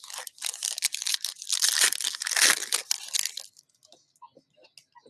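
Foil trading-card pack wrapper crinkling and tearing as it is ripped open, loudest about halfway through; then a few faint ticks.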